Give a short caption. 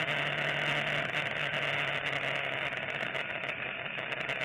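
Motorcycle engine running while riding at speed.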